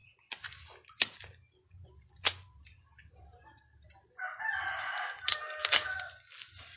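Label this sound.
rooster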